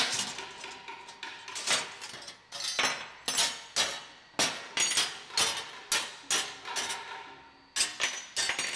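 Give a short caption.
Hammer striking a steel bracket on a metal workbench.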